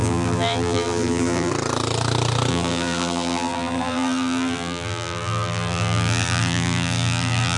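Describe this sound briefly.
Side-by-side utility vehicle's engine running close by.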